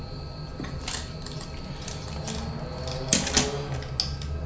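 Replacement motor in a DVD player's disc mechanism spinning under test with a steady low hum and a faint whine, turning as it should. Scattered light clicks from the mechanism, the loudest a little past three seconds in.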